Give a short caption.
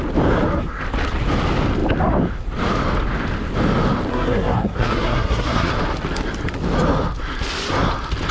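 Electric mountain bike ridden fast down a rough trail: steady wind rumble on the microphone, with the rattle of the bike and frequent knocks and jolts over bumps and berms.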